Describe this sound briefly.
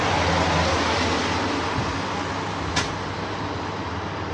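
Rotisserie chicken oven running.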